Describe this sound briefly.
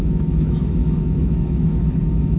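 Steady low rumble inside the cabin of an Airbus A320-214 taxiing after landing, its CFM56 engines at idle and its wheels rolling, with a faint steady whine throughout.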